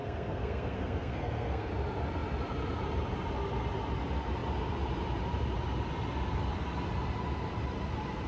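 Electric metro train of Lahore's Orange Line pulling into an elevated station: steady rolling and running noise with a faint whine, cutting off suddenly near the end.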